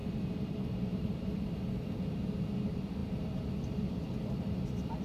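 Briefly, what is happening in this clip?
Cabin noise inside an Airbus A321 taxiing: a steady low rumble of engines at taxi power and rolling gear, with a faint steady whine above it.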